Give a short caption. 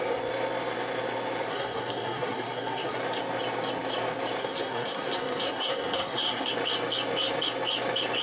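A grinding wheel on a Bridgeport milling machine's spindle running with a steady motor hum.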